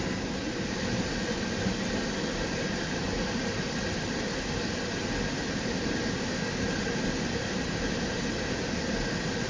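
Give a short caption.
Steady engine drone from a train standing at a platform, a constant hum with no wheel rhythm.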